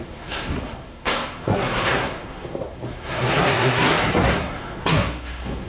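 Wooden knocks and clatters as the old piano's case and parts are handled: sudden bangs at the start and near the end, with a longer stretch of rattling and scraping in the middle.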